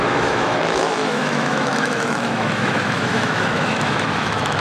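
A pack of street stock race cars running at speed around the oval, their engines blending into one loud, steady drone.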